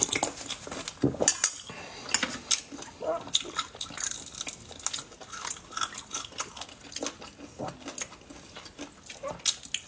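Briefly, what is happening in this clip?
Close-up eating sounds: wet slurping of soup and black bean noodles, chewing and lip smacks, irregular and uneven, with a few louder slurps.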